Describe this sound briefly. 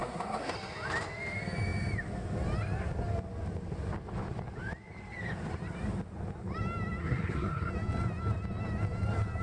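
Expedition Everest roller coaster train running along its track, a heavy rumble with wind buffeting the microphone. Riders let out high-pitched screams.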